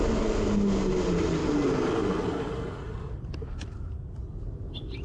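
Fat-tire electric bike slowing to a stop: wind rush and a hum from motor and tyres that falls in pitch, fading away about halfway through. A few light clicks follow.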